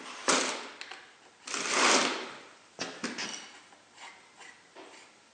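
Handling noise from fitting a handguard to a dirt bike's handlebar with a hand tool: a few knocks and rattles, a longer scraping rustle about a second in, then lighter clicks and taps.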